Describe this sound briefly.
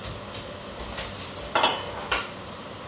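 A few sharp clinks and knocks of kitchen utensils and dishes being handled on a counter.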